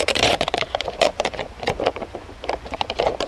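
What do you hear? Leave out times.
Camp cookware being handled.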